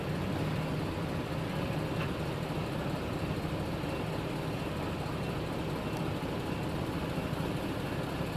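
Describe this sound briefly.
Heavy diesel engine of earthmoving machinery running steadily.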